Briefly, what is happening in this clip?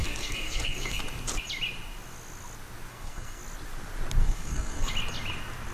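Outdoor summer ambience.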